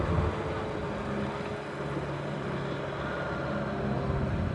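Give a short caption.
Kubota M6040 tractor's diesel engine running steadily under load as it drags a tiller through a flooded rice paddy.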